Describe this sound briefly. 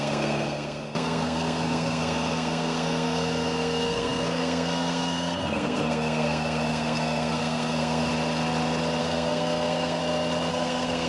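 Triumph Tiger 800XC's three-cylinder engine running at steady cruising revs while the bike is ridden, with a steady high whine over the engine note. The note changes abruptly a few times.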